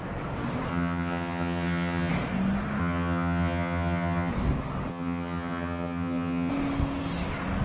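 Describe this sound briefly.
Car engines revving, their pitch rising and falling again and again, over a steady rush of traffic noise.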